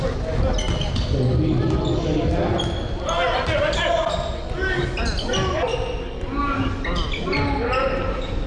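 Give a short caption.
A basketball bouncing on a hardwood gym floor during play, with many indistinct voices echoing in a large gymnasium.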